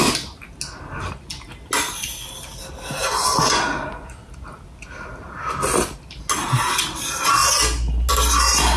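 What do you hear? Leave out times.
Metal spoon clinking and scraping in a stainless steel pot as ramen broth is scooped, with sips of broth and chewing in between, in short irregular bursts.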